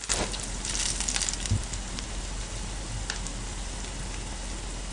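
Pelmeni frying in oil in a frying pan over a low gas flame: a steady soft sizzle with a few small pops. The sharp crackling of the thawing stage is gone and the dumplings are simply browning.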